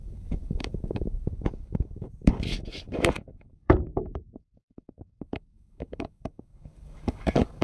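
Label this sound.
knocks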